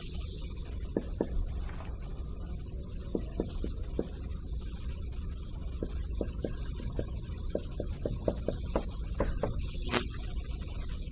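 Marker writing on a whiteboard: irregular short taps and strokes, with one sharper tap about nine and a half seconds in, over a steady low room hum.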